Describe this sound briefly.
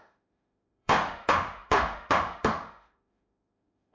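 Mallet rapping on a wooden frame, knocking its joints together: three quick runs of about five blows each, with a few single knocks between.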